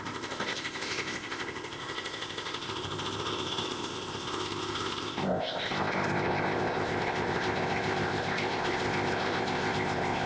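Dubbed engine sounds: a small engine running steadily, then a sudden switch about six seconds in to a louder tractor engine running.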